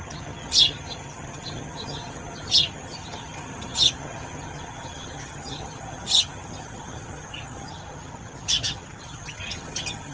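Sparrows chirping: short, sharp single chirps every second or two, with several in quick succession about nine to ten seconds in, over a steady low background rumble.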